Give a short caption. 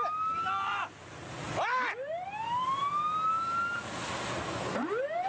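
Ship's warning siren whooping.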